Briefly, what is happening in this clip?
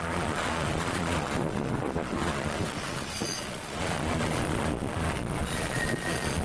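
Freight train cars rolling past close by: a steady rumble and rattle of steel wheels on the rails.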